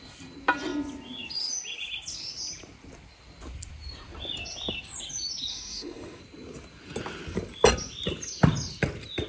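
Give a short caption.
Small birds chirping in short high phrases, with sharp taps and clinks of tableware (spoons against glass bowls and a metal tray) as food is handled.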